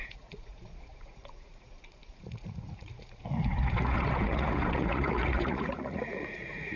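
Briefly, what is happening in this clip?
A scuba diver breathing underwater.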